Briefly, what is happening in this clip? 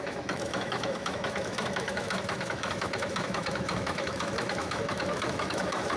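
Water-powered gristmill grinding: a fast, steady wooden clatter from the feed shoe under the grain hopper, knocked by the stick turning in the millstone's eye to shake grain down into the stones, over the continuous hum of the turning millstones.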